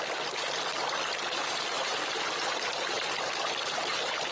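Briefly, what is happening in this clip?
Water from a four-tier fiberglass courtyard fountain spilling over each tier's rim and falling into the basins below: a steady, even splashing and trickling.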